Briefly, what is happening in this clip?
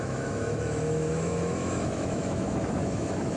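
Small open vehicle's engine idling.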